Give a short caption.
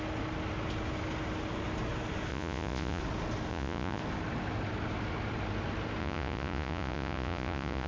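Combine harvester running steadily: a loud, unchanging engine and machinery noise with a constant hum throughout.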